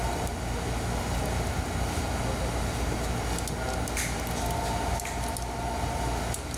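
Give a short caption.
A 3/8 NPT tap is turned by hand with locking pliers, cutting threads into a drilled hole in a plastic intake tube.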